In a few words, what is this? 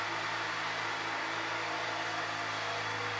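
motorcycle engine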